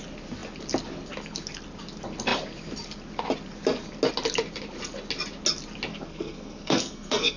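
Metal forks clicking and scraping against plastic bowls as two people eat, in irregular clinks, with a few sharper clicks close together near the end.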